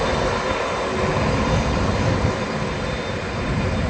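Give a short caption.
Lockheed C-5M Super Galaxy's four General Electric F138 (CF6-80C2) turbofan engines at taxi power as the jet rolls past: a steady jet roar with a high fan whine over it.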